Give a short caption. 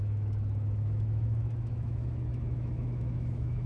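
Vehicle engine and road noise heard from inside the cabin while driving: a low, steady drone that steps in pitch and loudness a few times as the speed changes.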